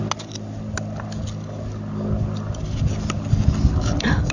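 Flat pieces of split stone clicking and scraping against each other as a hand pulls them apart, in a string of sharp, irregular clicks. A steady low hum runs underneath.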